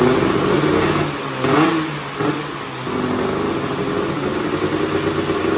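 Arctic Cat M800 snowmobile's 800cc two-stroke engine, just started and running through an aftermarket GGB exhaust can. A couple of quick throttle blips come a little under two seconds in, then it settles into a steady run.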